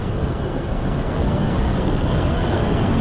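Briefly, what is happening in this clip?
Loud rush of airflow over the onboard camera microphone of an RC glider in flight.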